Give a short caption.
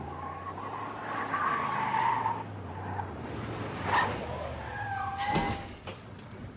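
Ford F-150 SVT Lightning pickup's supercharged V8 running as the truck pulls up, with tyre squeal as it is brought to a stop.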